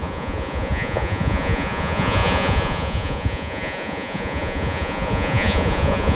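Waves breaking and washing up the beach, with wind rumbling on the microphone; a brighter wash of surf swells about two seconds in.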